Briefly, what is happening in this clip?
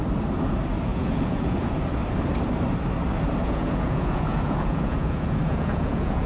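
Steady rumble of wind and road noise on a GoPro's microphone while riding a bicycle along a road.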